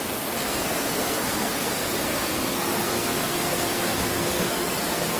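Waterfall and the muddy torrent below it rushing over boulders: a steady, even wash of water noise.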